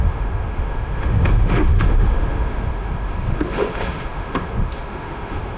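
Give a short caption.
A bowfishing shot.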